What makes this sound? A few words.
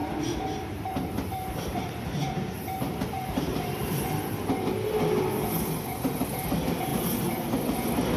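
train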